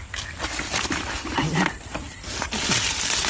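Scattered small splashes, drips and rustles from hands working in shallow muddy water among plants, with a hissier spell of trickling or rustling near the end.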